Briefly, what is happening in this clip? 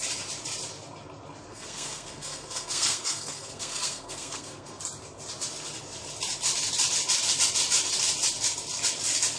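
A pot of meat sizzling with a dense fine crackle.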